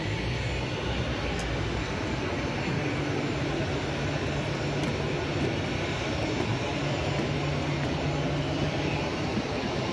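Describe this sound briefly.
Steady jet aircraft noise on an airport apron: a low hum under a wide, even hiss.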